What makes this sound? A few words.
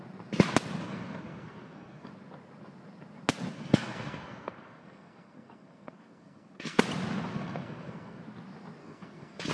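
fireworks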